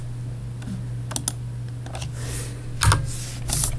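A few scattered computer keyboard keystrokes as letters are typed into an online crossword grid. The loudest comes about three seconds in, over a steady low hum.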